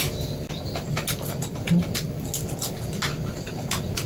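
Eating a salad: a fork clicking and scraping against a plastic container, with scattered sharp clicks and quiet chewing of leafy greens.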